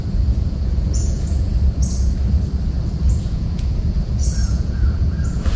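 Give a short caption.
Birds calling faintly and irregularly, with crow-like caws, over a steady low rumble.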